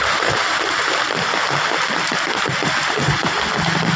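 Muddy rainwater from an overflowing drain rushing across the ground: a steady rush of running water with many small splashes and drips.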